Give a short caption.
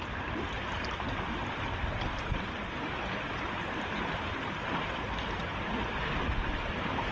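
River current flowing steadily.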